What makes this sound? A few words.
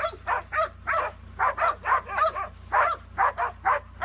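dog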